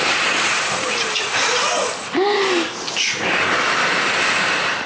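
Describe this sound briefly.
A woman breathing hard through painful deep tissue massage on her back.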